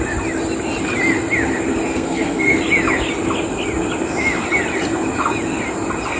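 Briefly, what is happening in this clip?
Birds chirping faintly: a run of short, quick chirps over quiet outdoor background noise.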